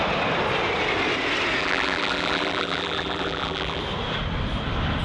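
Jet engines of six Aero L-39 Albatros jets flying in close formation overhead: loud, steady jet noise with a whine that falls in pitch as the formation passes.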